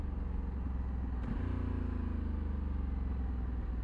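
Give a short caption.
Honda Africa Twin's parallel-twin engine running steadily while the bike is ridden.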